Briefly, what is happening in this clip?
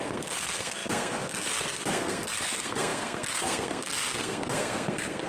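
Fireworks.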